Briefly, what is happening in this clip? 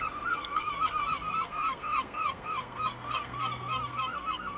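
Waterfowl calling.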